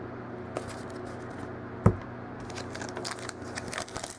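Hands handling football trading cards and a foil card pack: a single sharp tap about one and a half seconds in, then quick rustling and crinkling from about two and a half seconds in.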